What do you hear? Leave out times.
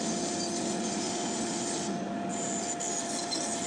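Bandsaw running with its blade cutting a curved handle shape out of a softwood block: a steady hiss with a thin steady hum underneath.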